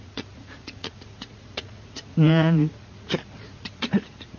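A short, wavering, moan-like vocal sound about halfway through, lasting about half a second, over scattered faint clicks.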